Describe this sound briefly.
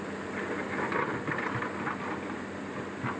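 XCMG XE210i hydraulic excavator's diesel engine running steadily, with several bursts of rock scraping and clattering as its steel bucket digs into loose red rocky overburden.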